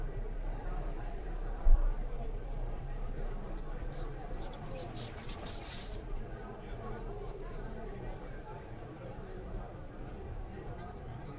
Swallows buzz the bell-tower :: Topolò UD, Italy
On several clear summer evenings I witnessed flights of swallows circling the valley and doing hard turns against the wall of the church bell-tower...no doubt in some sort of joyful game or show of stamina...the hard, flat wall of the church returned their cries...